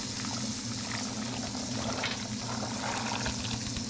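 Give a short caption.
Flour-dredged flounder fillets frying in olive oil and butter in a pan, a steady sizzle.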